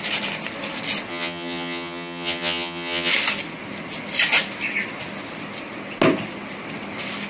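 Foam packing sleeve rustling and crinkling in short bursts as a model airliner fuselage is slid out of it by hand. A single sharp knock near the end, loudest in the stretch, as the model is set down on the table.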